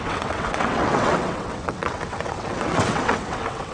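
A car tyre rolling over sandy, gravelly ground: a steady gritty crackle with a few sharp clicks scattered through it.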